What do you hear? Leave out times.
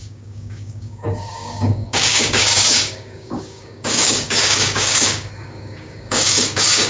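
Laurastar steam iron letting out short hissing blasts of steam, in quick runs of two to four with pauses between, over a low steady hum.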